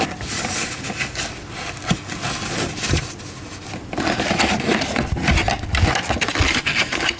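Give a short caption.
Thin clear plastic blister packaging crackling and clicking irregularly as hands work a power bank out of its tray.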